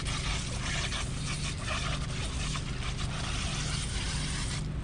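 Water hissing from a hose spray nozzle as a plastic box is rinsed, cutting off sharply near the end, over a steady low hum.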